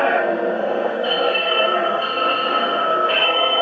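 Vintage RCA Victor 45X1 tube radio playing the opening of an old-time radio drama through its speaker: a tone slides down in pitch at the start, then a steady held tone, with a higher tone sounding three times over it.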